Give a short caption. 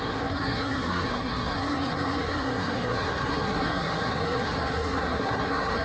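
A large farm tractor's diesel engine running steadily and loudly under load in mud.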